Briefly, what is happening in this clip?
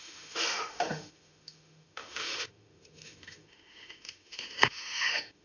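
Kitchen utensils clattering and scraping against cookware in a few separate rattles.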